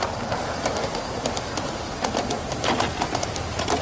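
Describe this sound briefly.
Aster Gauge 1 live-steam Great Northern S-2 4-8-4 model locomotive running with a freight train.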